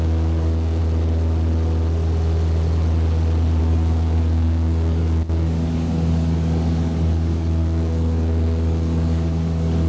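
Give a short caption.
Single-engine piston light airplane's engine and propeller droning steadily at climb power after takeoff, heard inside the cabin, with an even pitch throughout.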